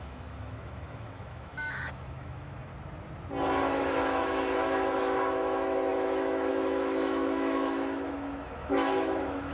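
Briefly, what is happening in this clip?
Nathan K5HL five-chime air horn on a GE ET44AH freight locomotive sounding for a grade crossing.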